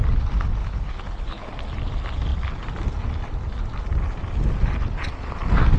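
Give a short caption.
Wind on the microphone with a steady low rumble from moving along a gravel road, and a few faint small ticks.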